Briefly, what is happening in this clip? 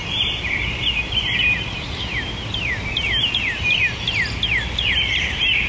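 A dense chorus of wild songbirds, many short chirps and quick down-slurred notes overlapping without a break, over a steady low background rumble.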